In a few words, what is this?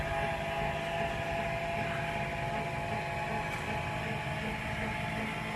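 truck cap motor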